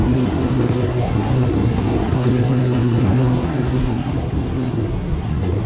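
Quest Kodiak 100's PT6A turboprop engine and propeller heard inside the cockpit in flight: a steady low drone with a humming tone, easing off a little about three and a half seconds in.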